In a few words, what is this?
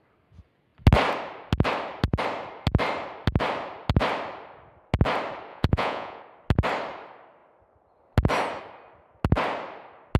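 pistol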